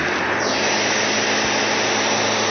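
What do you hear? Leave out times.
Vax Commercial VCU-03C upright vacuum cleaner running on carpet.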